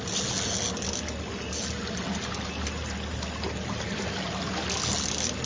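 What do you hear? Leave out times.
Boat engine running steadily at trolling speed under the splash and wash of water along the hull.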